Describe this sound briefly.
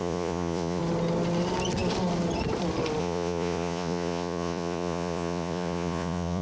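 Battery-powered ride-on four-wheeler driving on asphalt.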